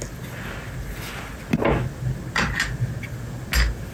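A few soft clicks and knocks of small pencil sharpeners being set down on a wooden tabletop, the last one a heavier knock, over near silence.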